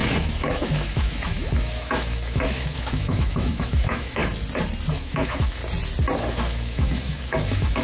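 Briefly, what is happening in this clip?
Onions and scallion sizzling in olive oil in a frying pan, with irregular clicks and scrapes of a utensil stirring them against the pan.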